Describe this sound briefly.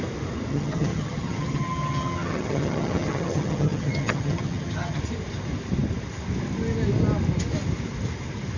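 Passenger train running, heard from an open coach window: a steady rumble of the wheels on the rails mixed with wind, with a few sharp clicks from the track.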